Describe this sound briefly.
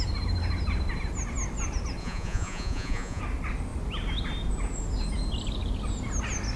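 Birds calling outdoors: clusters of short, harsh calls with thinner high chirps in between, over a low steady rumble.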